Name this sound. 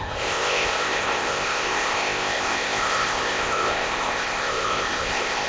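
water sprayer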